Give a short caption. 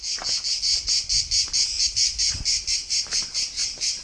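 Cicadas buzzing.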